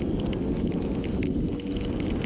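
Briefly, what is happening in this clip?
Honda 70cc street-class racing bike's single-cylinder engine heard onboard at race pace, revving up along the straights and dropping off for the corners, over and over.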